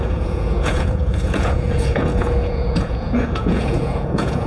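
Footsteps crunching and scuffing over broken plaster and wood debris on a bare floor: scattered light crackles and clicks.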